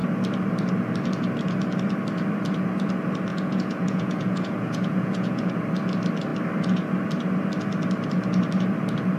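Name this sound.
clicks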